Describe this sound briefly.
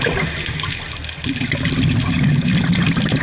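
Scuba diver breathing through a regulator underwater: a short hiss on each inhale.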